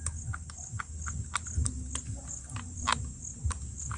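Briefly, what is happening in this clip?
Plastic strips being bitten through with the teeth and pulled apart by hand: irregular sharp clicks and snaps.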